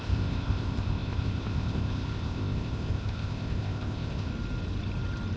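Steady low rumble with a faint hiss over it and no distinct events: the background noise of open air on a small boat.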